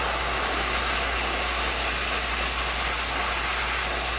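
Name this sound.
airbrush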